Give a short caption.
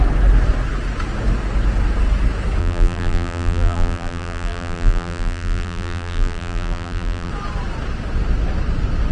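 City street ambience: a steady low rumble of road traffic, with passers-by talking.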